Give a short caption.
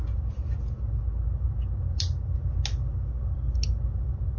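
Sharp metallic clicks from the action of an unloaded Charter Arms Undercover Lite .38 Special revolver being worked by hand.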